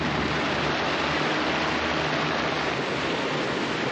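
Steady, loud rushing hiss of heavy rain and wind in a squall on a sailboat deck. It begins abruptly just after a brief silence.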